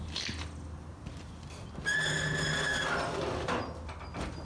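Vintage VW Beetle's front hood being lowered and pressed down onto a new rubber hood seal, with a sharp clunk a little before four seconds in and another near the end, as the hood fails to latch over the thicker seal. About two seconds in, a high steady squeak-like tone lasts about a second.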